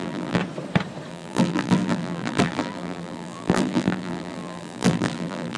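Aerial firework shells from a Pirotecnica Scarsella display bursting overhead: about ten sharp bangs at irregular intervals, some in quick pairs, each trailing off.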